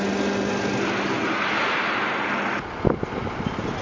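Steady outdoor ambience: a low machine hum under a hiss of noise, cutting off suddenly about three seconds in, then fainter scattered sounds.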